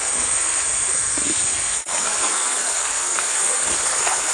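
Steady rushing of flowing river water, with a brief drop-out about two seconds in.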